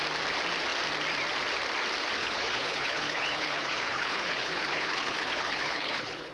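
Studio audience applauding, a dense steady clapping that cuts off near the end.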